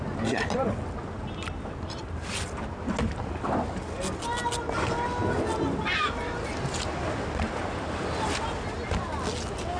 Fish Market, Caleta Portales, Valparaiso (Chile) - Man cutting and cleaning fishes
At the fish market of Caleta Portales (outside), some people are working to clean and cut the fresh fish.
Close recording with some voices and sounds of the market in background, as well as the sea, waves and birds behind.
Recorded by a MS Setup Schoeps CCM41+CCM8
In a Cinela Leonard Windscreen
Sound Devices 302 Mixer and Zoom H1 Recorder
Sound Reference: 151125ZOOM0015
GPS: -33,0307 / -71,5896 (Caleta Portales)
Región de Valparaíso, Chile, 25 November